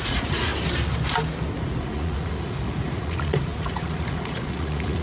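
Handling of a fishing pole as it is unshipped to land a roach: a sharp click a little past halfway and a few light ticks, over a low steady rumble.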